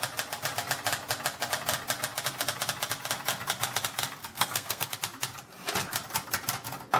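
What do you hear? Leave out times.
Manual Webster portable typewriter typed fast with both hands.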